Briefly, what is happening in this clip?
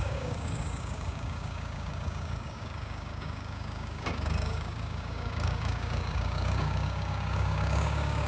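Turbocharged diesel engine of a Ford 6610 tractor working under load as it pulls a disc plough through soil.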